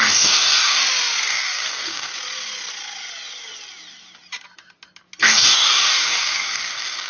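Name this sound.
power saw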